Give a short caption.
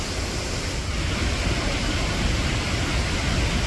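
Victoria Falls' falling water: a steady, even roar.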